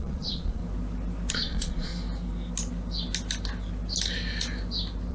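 Computer mouse and keyboard clicks: scattered sharp clicks starting about one and a half seconds in, over a faint steady low hum.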